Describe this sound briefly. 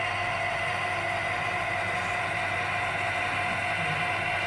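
Gauge 1 model railway turntable's drive mechanism running steadily as the bridge slowly rotates: a continuous whir with several held whining tones.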